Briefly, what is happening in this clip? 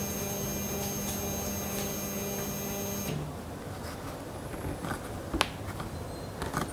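Velleman K8200 3D printer's Z-axis stepper motor turning its threaded rod through a misaligned motor-to-rod coupling.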